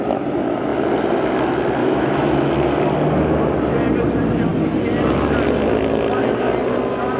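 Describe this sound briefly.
Speedway bikes racing on a dirt oval, their single-cylinder 500 cc methanol-burning engines running hard, the pitch rising and falling as the riders power through the turns and down the straights.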